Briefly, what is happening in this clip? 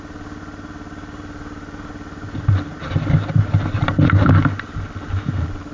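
Yamaha TT600R single-cylinder four-stroke dirt-bike engine idling steadily.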